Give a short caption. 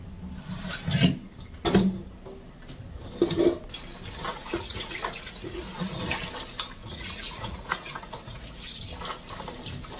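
Water pouring out of a steel mixing bowl into a stainless steel sink.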